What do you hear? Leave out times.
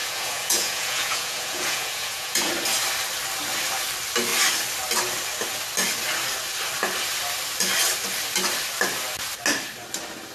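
Chicken hearts in chili sambal sizzling in a wok.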